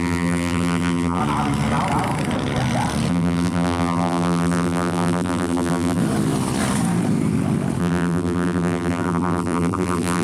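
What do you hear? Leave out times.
Several motocross dirt bikes racing, their engines revving up and dropping back as they take the jumps and corners, with the sounds of different bikes overlapping.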